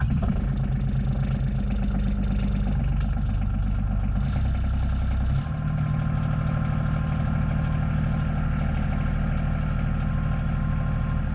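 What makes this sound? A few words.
tractor engine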